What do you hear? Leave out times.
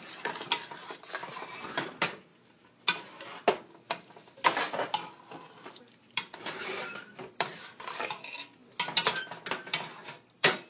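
A metal spoon stirring a thick mix of ground pork and canned cream soups in a stainless steel pot, scraping and clinking against the pot.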